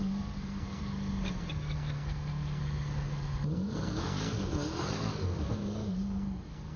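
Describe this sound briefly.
Dodge Challenger Hellcat Redeye's supercharged 6.2-litre Hemi V8 accelerating hard, heard from inside the cabin. It climbs in pitch again and again as it pulls through the gears.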